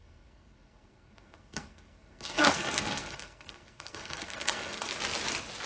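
A shopping bag crinkling and rustling as it is handled and opened, starting about two seconds in after a quiet stretch with a single click.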